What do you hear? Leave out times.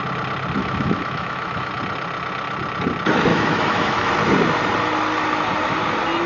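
Kubota M6040SU tractor's diesel engine running steadily while working in deep mud.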